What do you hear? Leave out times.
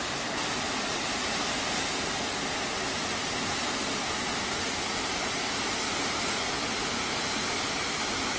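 Steady rushing of a waterfall and mountain stream, a constant even hiss of falling water.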